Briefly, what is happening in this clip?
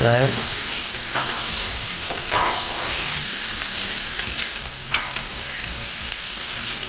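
Hash browns and diced smoked sausage sizzling on a hot steel Blackstone griddle top while two metal spatulas scrape along it and clank against it as the food is turned.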